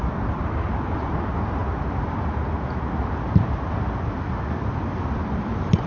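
Steady outdoor background hum on an open-air football training pitch, with two sharp thumps about three and five and a half seconds in.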